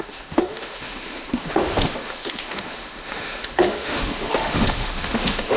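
Mountain bike rolling over a rocky, leaf-covered forest trail: tyre noise on dirt with scattered knocks and rattles of the bike, louder and rougher over the last couple of seconds.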